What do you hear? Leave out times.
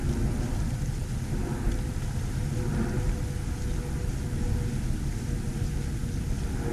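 Steady low rumble of outdoor background noise, with a faint steady hum.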